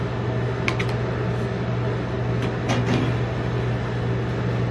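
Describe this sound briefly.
Steady hum of a rolled-ice-cream cold plate's refrigeration unit.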